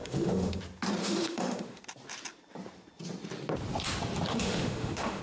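Hands handling hard plastic parts: a string of knocks, clicks and rustles, with a quieter gap in the middle.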